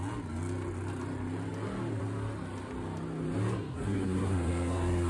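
Monster truck engine revving as the truck drives across the dirt arena, the engine note wavering up and down and growing louder in the second half.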